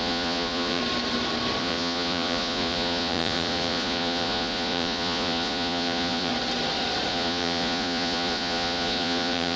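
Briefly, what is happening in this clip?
A concrete mixer truck and a concrete pump running together while the truck's drum unloads concrete into the pump's hopper: a steady mechanical drone with a held low hum. Faint whining tones rise slightly in pitch now and then.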